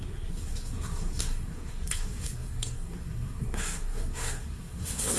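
Small wet clicks and smacks of chopsticks working a plate of slippery noodles, then a loud slurp as a mouthful of noodles is sucked in near the end.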